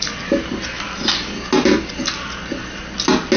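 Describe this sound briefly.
Close-up mouth sounds of a man eating gelatinous cow's foot (mocotó) by hand.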